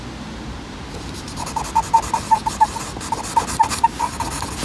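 Charcoal pencil scratching on paper in quick short strokes, starting about one and a half seconds in. A run of short squeaky pitched notes comes with it, about four a second.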